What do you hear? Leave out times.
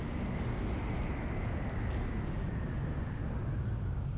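Motorcycle riding at speed, recorded from a handlebar-mounted camera: heavy wind noise rushes over the microphone, and a KTM Duke 390's single-cylinder engine runs underneath.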